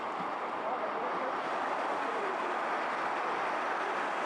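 Small Atlantic waves breaking and washing up onto a sandy beach: a steady rushing surf that grows a little louder near the end.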